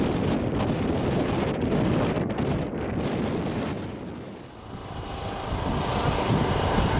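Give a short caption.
Škoda Fabia slalom car's engine revving hard, its pitch rising and falling with throttle lifts and gear changes as it is thrown through the cones.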